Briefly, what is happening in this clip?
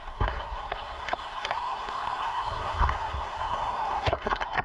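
Steady rush of a waterfall.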